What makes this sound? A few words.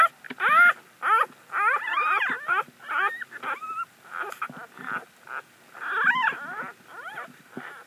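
puppy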